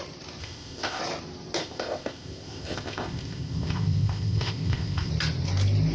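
Light plastic clicks and knocks as the plastic disc-loader frame of a VCD unit and its ribbon cables are handled, over a low rumble that grows louder about three and a half seconds in.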